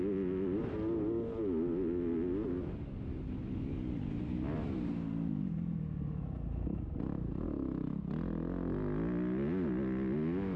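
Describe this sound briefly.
Motocross bike engine heard close up from on board, revving up and falling back again and again as the rider accelerates and backs off around the dirt track.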